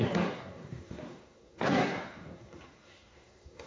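Two loud bangs about a second and a half apart, like something being shut hard, each fading out briefly; the second is the louder.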